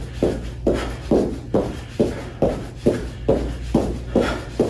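Feet landing on a rubber gym floor during straight-arm jumping jacks: a steady rhythm of soft thuds, about two landings a second.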